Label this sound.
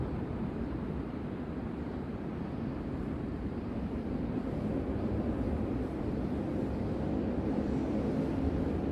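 background rumble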